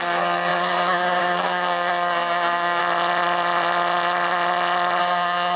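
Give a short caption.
Model aircraft pulse jet engine running with a loud, steady buzzing drone on one low pitch.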